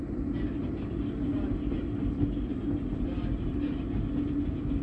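SEPTA Market-Frankford Line ADtranz M4 subway train running at speed, heard from inside the car: a steady rumble with a low hum.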